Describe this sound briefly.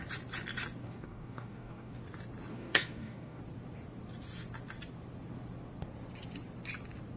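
Plastic parts of a ceiling lamp being handled: the plastic frame and plastic standoff posts clicking and scraping together. The sound comes as scattered clicks and short runs of rapid clicking.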